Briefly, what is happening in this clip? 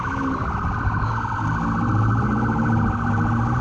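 Police motorcycle siren sounding continuously with a fast warbling tone, over the motorcycle's engine and wind noise; the engine note rises and falls as the bike speeds up and slows.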